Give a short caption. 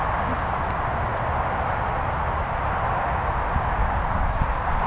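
Steady rushing of wind and handling noise on a handheld camera's microphone.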